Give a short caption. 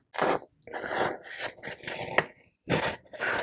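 Paper planner sticker being peeled off a planner page and handled: an irregular string of short paper rustles and scrapes.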